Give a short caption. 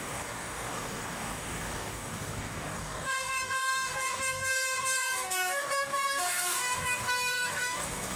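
Passing road traffic and motorcycle engines.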